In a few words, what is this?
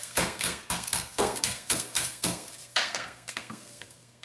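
meat mallet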